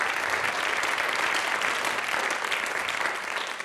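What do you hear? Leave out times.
Audience applauding.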